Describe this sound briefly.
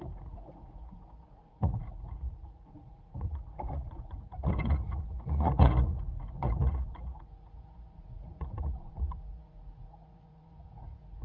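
Irregular knocks, bumps and handling noises on the deck of a Waverunner personal watercraft converted into a bass boat as the angler moves around on it, over a low rumble.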